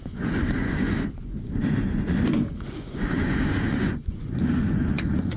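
KTM 790 Duke's parallel-twin engine being cranked on the electric starter without catching, in about four bursts of roughly a second each with short breaks between: the engine will not fire.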